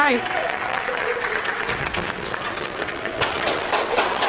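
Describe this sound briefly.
Ice hockey rink sounds during a stoppage: voices and calls from players and spectators echoing in the arena.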